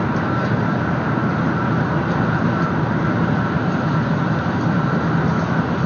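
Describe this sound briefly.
Cabin noise of an N700-series Shinkansen running at speed: a steady rumble with a faint steady whine.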